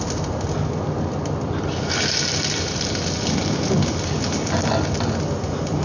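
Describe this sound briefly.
Hot frying oil poured over red chili powder and spices, sizzling and crackling.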